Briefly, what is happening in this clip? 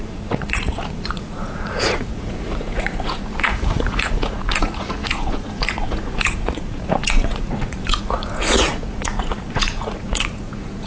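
Close-miked chewing and biting of crispy fried pomfret, with a run of short crunches and wet mouth clicks.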